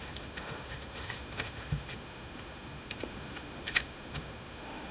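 Light, scattered clicks and taps of laser-cut plywood model parts being handled and fitted together, with a sharper click about four seconds in.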